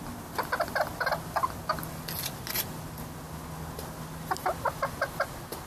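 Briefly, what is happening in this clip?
Hen clucking in short runs of quick, clipped clucks.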